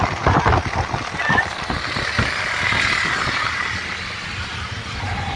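Road and wind noise of a moving car, heard from inside the cabin: a steady rush with a low rumble underneath.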